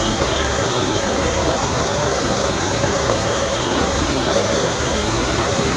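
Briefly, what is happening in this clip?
Heavy rain and rushing floodwater making a steady hiss.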